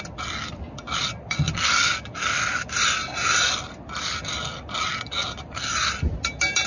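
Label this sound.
utensil scraping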